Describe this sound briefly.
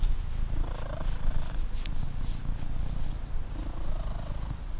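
Blue British Shorthair cat purring steadily while being stroked, the purr close to the microphone.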